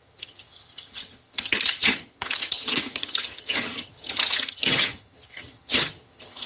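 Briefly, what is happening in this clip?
Hands kneading and squeezing crunchy slime full of foam beads, making rapid crackling and popping.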